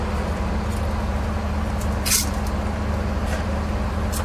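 A steady low hum runs throughout, with a few brief hisses on top; the loudest hiss comes about halfway through.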